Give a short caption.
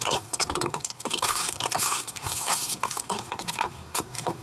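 Deck mud (sand-cement dry-pack mortar) being packed and screeded by hand: a level and trowel scrape across the gritty bed in uneven strokes, with sharp taps and clicks of metal tools on the mortar.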